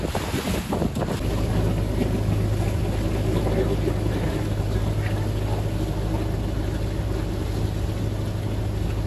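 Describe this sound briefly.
A motorboat's engine drones steadily.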